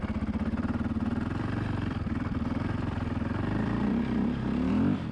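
Dirt bike engines idling as they warm up on a cold morning. About four seconds in, the throttle is blipped a few times and the pitch rises and falls before settling back to idle.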